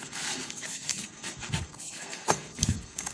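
Fabric of a padded nylon travel bag rustling as a small trailer wheel is pushed into its top compartment, with a few sharp knocks and dull thumps in the second half.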